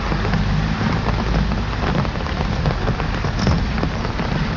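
Heavy rain falling on floodwater, a steady dense patter of countless drops, with a low rumble underneath.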